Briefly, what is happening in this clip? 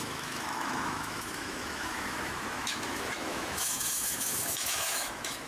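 Roadside traffic noise: a motor vehicle running close by.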